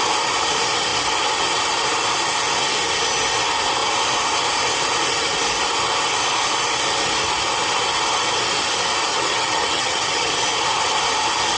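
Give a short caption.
Carpet extractor's vacuum motor running steadily with a loud, high-pitched rushing as its upholstery tool is worked over a fabric car seat to extract the shampoo.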